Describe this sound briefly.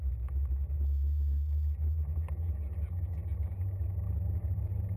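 Bicycle rolling noise, the tyres on the road and frame vibration, carried strongly through a handlebar-mounted action camera as a loud, steady low rumble.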